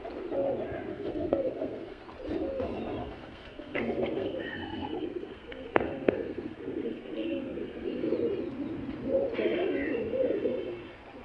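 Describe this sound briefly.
A flock of domestic fancy pigeons cooing, several birds overlapping in a continuous pulsing murmur. Brief higher chirps come in now and then over the cooing.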